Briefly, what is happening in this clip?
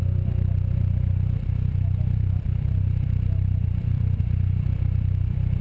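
Engine of a Seven-style open sports car idling steadily, heard close to its side exhaust: an even low drone that neither rises nor falls.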